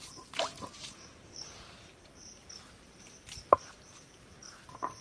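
Insects chirping in a steady, high, evenly repeating pulse, with a few sharp clicks and knocks; the loudest knock comes about three and a half seconds in.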